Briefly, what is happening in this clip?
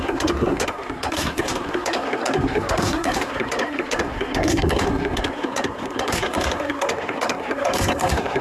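A 1 3/4 hp Economy single-cylinder hit-and-miss engine running, a rapid clatter of clicks from its valve gear and igniter.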